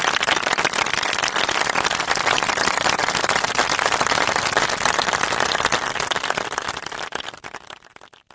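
Crowd applause: a dense clapping that fades out over the last two seconds or so.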